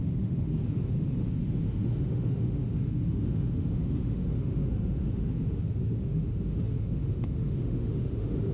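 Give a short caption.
Steady low rumble inside the cabin of an MD-88 airliner taxiing on the ground, its rear-mounted Pratt & Whitney JT8D engines near idle.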